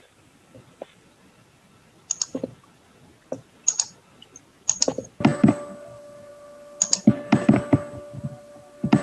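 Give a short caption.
Computer keyboard typing and mouse clicks picked up by an open microphone on a video call.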